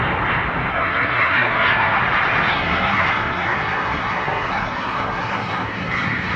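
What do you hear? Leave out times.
Jet airliner engines on landing, loud and continuous: first a Boeing 767-300ER's turbofans through touchdown and rollout, with a whine that slowly falls in pitch.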